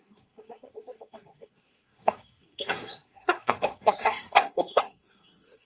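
A gamecock held on the lap makes quick runs of short, low clucks, about eight a second. From about two seconds in comes a louder, harsher stretch of about four pulses a second that lasts until nearly five seconds in.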